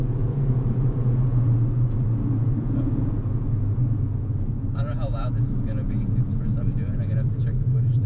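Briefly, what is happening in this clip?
Car engine and road noise heard from inside the cabin while driving: a steady low drone, with the engine pitch drifting up and down a little a few times.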